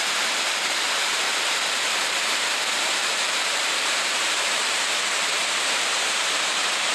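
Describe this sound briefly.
Waterfall pouring into a rocky burn: a loud, steady rush of falling and running water.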